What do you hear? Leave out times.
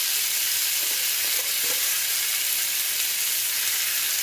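Beef and chicken satay sizzling on a hot cast-iron sizzler platter.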